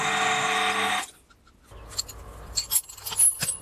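Small milling machine running with an end mill in the bore of a brass steam-engine cylinder, a steady machine tone that cuts off suddenly about a second in. After a brief pause come light metallic clicks and clinks as the brass part and a small wrench are handled under the end mill.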